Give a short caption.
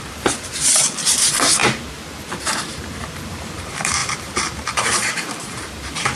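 A Xiaomi Mi Mix 2 phone and its cardboard box tray and inserts being handled by hand.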